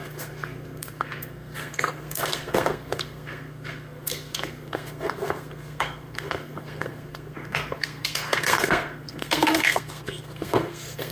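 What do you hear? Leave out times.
Kitchen containers and packages being handled.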